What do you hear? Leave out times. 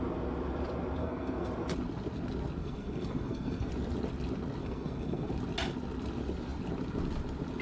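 Chef's knife being honed on a sharpening steel.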